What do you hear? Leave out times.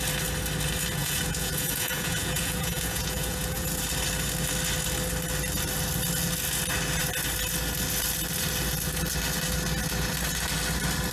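Stick-welding arc on the steel frame crossmember of an RV trailer.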